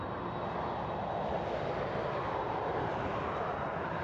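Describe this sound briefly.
Boeing 747-400's four jet engines at takeoff thrust as the airliner lifts off and climbs away.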